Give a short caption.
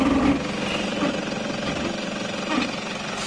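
A vehicle driving over rough ground: engine noise under steady rattling and jolts.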